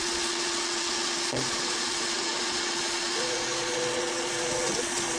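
Creality Ender-3 S1 3D printer running faintly: a steady low hum, one soft click just under one and a half seconds in, and a higher motor whine for about a second and a half past the middle as the printer moves.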